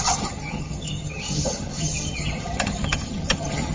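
A few light metallic clicks and taps as parts of a Greaves power tiller gearbox and its shift linkage are handled, the sharpest right at the start and another about three and a half seconds in, over steady background noise.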